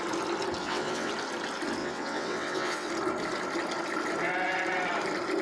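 Water pouring steadily from a small pipe, with a sheep bleating once near the end.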